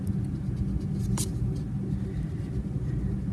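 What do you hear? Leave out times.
A few faint pencil strokes on paper over a steady low hum.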